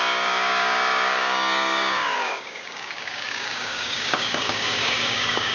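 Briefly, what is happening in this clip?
High-speed electric angle-grinder buffer with a cotton buffing wheel running steadily against an aluminium truck wheel rim, colouring (final polishing) the outer lip.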